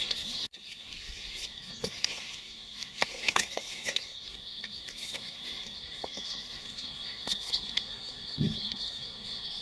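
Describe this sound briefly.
A steady high-pitched insect chorus, with irregular rustling and crackling of dry leaf litter and small scraping clicks as a knife cuts mushroom stems out of the forest floor.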